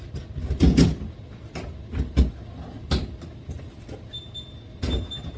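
Knocks and thuds of plastic milk jugs and food containers being shifted around on refrigerator shelves: four or five separate bumps, the loudest about half a second in.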